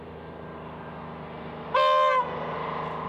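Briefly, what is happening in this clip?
Victorian Railways diesel-electric rail motor 58RM (a 'doodlebug' powered by a GM 6-71 diesel) sounding its horn. There is a short blast and a long one.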